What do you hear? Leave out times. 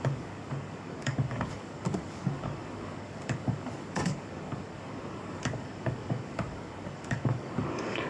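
Irregular keystrokes typed on a computer keyboard: scattered soft clicks with pauses between them.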